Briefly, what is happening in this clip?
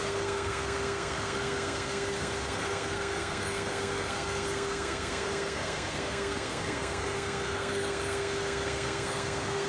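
SGMNC automatic loading/unloading CNC router cutting a wood panel: its spindle holds one steady hum over a constant rushing noise from the machine and its dust extraction.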